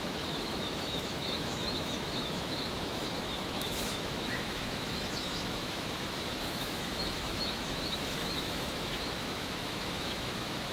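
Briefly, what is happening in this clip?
Steady outdoor background hiss with faint bird chirps now and then and a couple of small clicks.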